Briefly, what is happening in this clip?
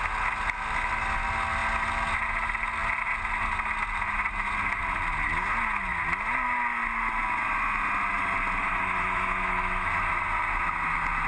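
1960 Cooper T-52 Formula Junior's engine at racing speed, heard from the cockpit over wind rush.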